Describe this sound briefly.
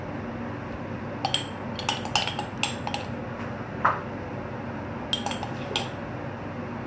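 Metal spoon clinking and scraping against a small glass jar while scooping out pesto.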